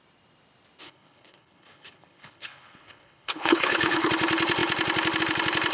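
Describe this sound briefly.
Small single-cylinder piston-valve gasoline engine firing in a series of short runs.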